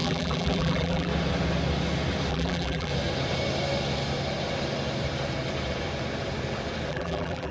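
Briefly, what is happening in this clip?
A narrow-gauge steam train double-headed by two steam tank locomotives, working steadily. The sound fades gradually as the train draws away.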